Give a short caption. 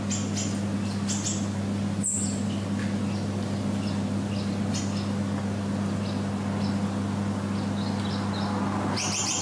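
Small aviary birds, canaries and finches, giving short scattered chirps.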